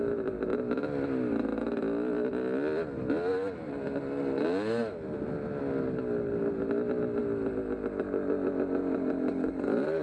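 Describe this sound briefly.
Kawasaki KX250 two-stroke dirt bike engine running under load, its revs rising and falling again and again as the throttle is worked.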